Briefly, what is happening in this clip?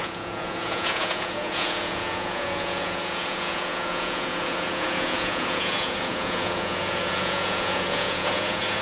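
Excavator engine and hydraulics running steadily while its hydraulic grapple clamps and moves its load, with many irregular knocks and crunches of material being gripped and dropped.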